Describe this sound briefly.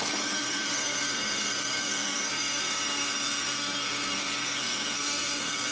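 AC TIG welding arc buzzing steadily as a bead is laid on cast aluminium.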